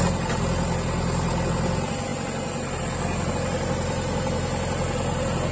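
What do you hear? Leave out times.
Heavy diesel machinery engine running at a steady speed, low and continuous, with small changes in its note now and then.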